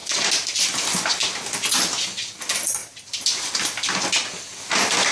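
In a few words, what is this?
bag rustling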